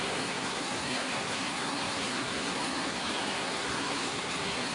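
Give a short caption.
Water rushing and splashing down a small rocky cascade, a steady, close, full rush.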